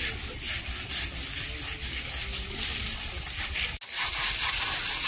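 Hose water spraying and splashing on a bathing elephant's hide and the wet concrete, a steady hiss. It breaks off for an instant about four seconds in and comes back louder.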